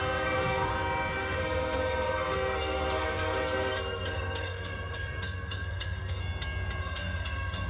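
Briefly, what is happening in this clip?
Iowa Interstate freight locomotive's air horn sounding three chords, the last one the longest, over the steady low rumble of its diesel engine.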